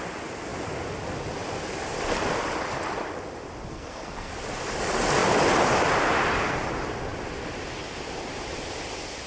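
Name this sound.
sea waves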